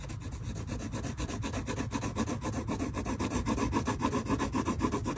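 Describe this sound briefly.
Colored pencil shading on sketchbook paper: a steady scratchy rub of rapid back-and-forth strokes.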